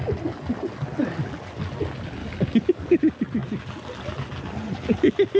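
Pool water sloshing and gurgling close to the microphone as a swimmer is towed through it, with runs of quick bubbly blips about two and a half seconds in and again near the end.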